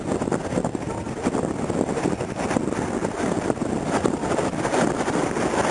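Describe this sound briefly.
Ocean surf washing up the shore, with wind buffeting the microphone.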